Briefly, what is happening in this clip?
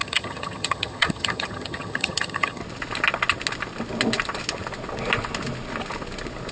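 Underwater recording through a camera housing.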